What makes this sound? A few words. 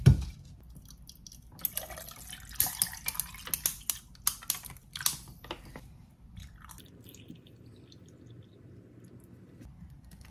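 ice cubes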